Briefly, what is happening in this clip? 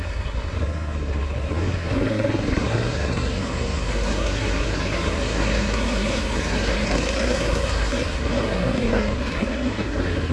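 Honda Africa Twin's parallel-twin engine running while the bike is ridden, its pitch rising and falling with the throttle.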